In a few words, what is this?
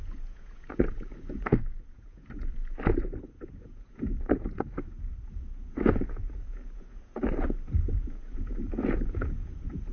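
waves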